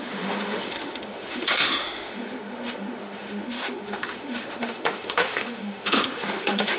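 Rope being pulled through a rope-length counter: irregular clicks and knocks from the mechanism, with one sharp clack and a brief metallic ring a little over a second in. The clicks come more often in the second half.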